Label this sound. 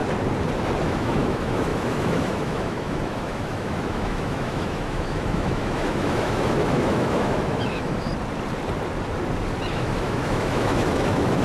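ocean waves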